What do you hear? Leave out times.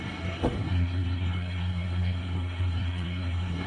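Passenger jeepney's diesel engine running under way, with road noise, heard from the driver's seat in the open cab.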